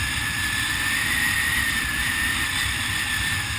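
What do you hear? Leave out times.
Steady wind rushing over a helmet camera's microphone during a parachute descent under canopy, with a thin wavering whistle above the rush.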